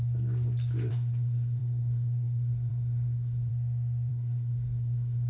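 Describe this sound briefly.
Steady low electrical hum, one unbroken tone.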